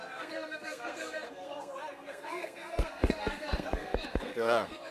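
Voices talking in a room, with several people chattering at once. In the middle a quick run of about nine sharp taps or clicks comes over the talk.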